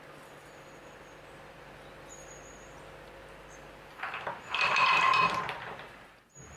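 Chopped chocolate pieces tipped off a board into a pan of condensed milk: a brief clatter of chunks tumbling and landing, starting about four seconds in, after faint room hiss.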